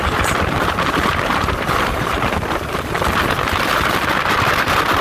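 Wind buffeting the microphone of a phone filming from a moving vehicle, a steady rushing noise with road noise underneath.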